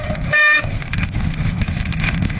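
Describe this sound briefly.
Mountain bike riding down a rough stony track.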